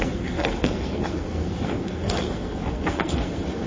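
Hushed indoor arena: a faint low hum with scattered small clicks and ticks.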